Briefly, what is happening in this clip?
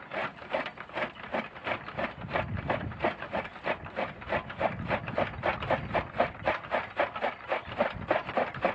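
Bull-powered gear toka (chaff cutter) chopping green fodder.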